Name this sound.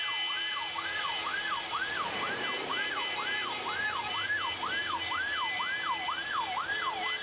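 siren and horns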